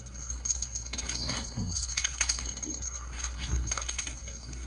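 Scattered light metallic clicks and clinks, irregular rather than rhythmic, over a steady low hum.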